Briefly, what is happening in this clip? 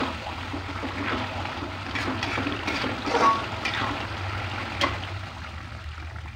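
Thick tomato-chilli sambal sizzling in a metal wok as it cooks down, with a metal spatula stirring it and scraping and knocking against the pan.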